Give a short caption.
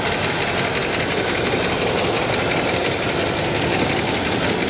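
Ford F-250 engine running with a fast, even clatter.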